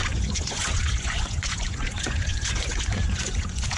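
Water trickling and dripping with scattered small clicks and knocks, over a steady low rumble.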